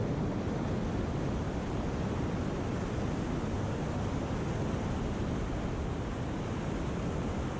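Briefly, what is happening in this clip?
Whitewater rapid rushing loudly and steadily, heard from right at the water's surface.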